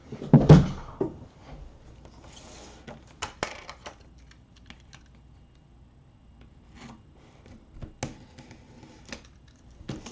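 An Upper Deck hockey card box being handled and shifted on a desk: one heavy thump about half a second in, then scattered light taps and scrapes of cardboard.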